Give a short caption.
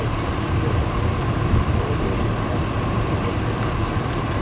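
Wind noise on the microphone.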